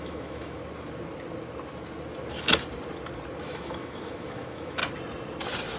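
Great Pyrenees puppies play-wrestling on a wooden deck: a sharp click a little under three seconds in, a smaller one about five seconds in, and a brief scuffing rustle just before the end.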